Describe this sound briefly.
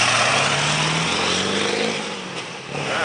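Ford F-250's 7.3 Power Stroke turbo-diesel V8 accelerating hard as the lifted truck pulls away to roll coal.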